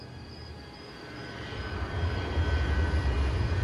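A low rumble that swells up from about halfway through, with faint, steady, high thin tones above it.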